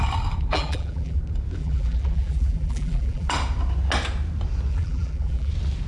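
Light clinks of a plate and cutlery: two close together about half a second in and two more a few seconds later, over a low steady room hum.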